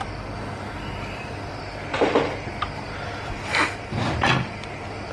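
A few short knocks and a light click from handling inside the open metal chassis of an inverter welding machine, coming in the middle stretch over a low steady background.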